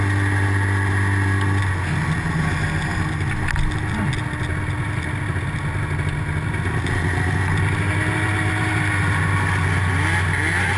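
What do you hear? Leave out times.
Snowmobile engine revving up and down over and over as the sled is ridden through snow.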